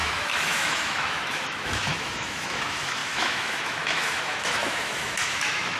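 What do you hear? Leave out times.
Ice hockey practice on a rink: skates scraping the ice.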